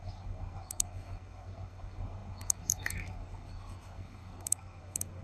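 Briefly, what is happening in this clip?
Computer mouse buttons clicking.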